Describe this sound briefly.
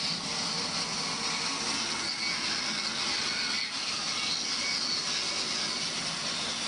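Band saw running steadily as it rips lengthwise through a long, weathered wooden beam, with a constant high hiss of the blade cutting.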